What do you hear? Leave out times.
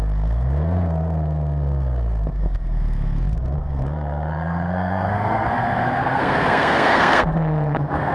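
Stock exhaust of a Mazda 3 MPS with its 2.3-litre turbocharged four-cylinder, heard right at the tailpipe while driving. The engine note falls and rises several times with throttle and gear changes.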